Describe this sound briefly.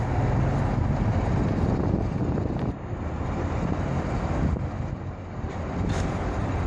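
2016 Chevrolet Corvette Stingray's 6.2-litre V8 idling steadily, heard from outside the car.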